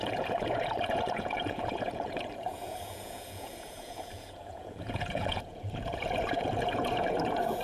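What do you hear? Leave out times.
Scuba diver breathing through a regulator underwater: a short hiss on each inhale.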